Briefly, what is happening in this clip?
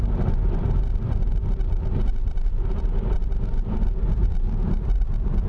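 Steady road and wind noise of a car driving at speed, heard from inside the car.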